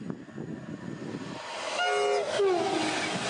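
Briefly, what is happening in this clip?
InterCity 225 (Class 91 electric locomotive with Mark IV coaches) sounds its horn as it nears, the tone sliding down in pitch.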